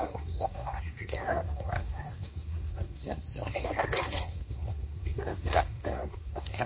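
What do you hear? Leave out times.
Francolins pecking and scratching at seed on a wooden stump: a constant irregular patter of taps and scuffs.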